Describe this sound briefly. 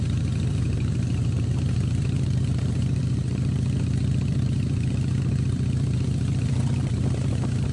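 2002 Harley-Davidson Softail Custom's V-twin engine running.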